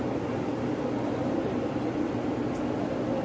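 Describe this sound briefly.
Steady mechanical drone of running plant machinery, with muffled voices faintly under it.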